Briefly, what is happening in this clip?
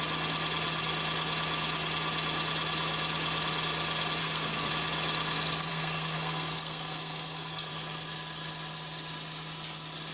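Kubota B2601 compact tractor's diesel engine running steadily under load, driving a PTO flail mower.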